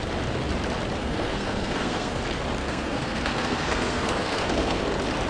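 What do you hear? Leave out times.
Heavy, steady rain beating on window glass, heard from inside a room.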